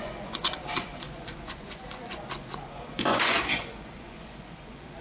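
Light metallic clicks and clinks of steel tweezers and tiny screws being handled on a smartphone's metal frame. About three seconds in comes a louder scrape lasting about half a second.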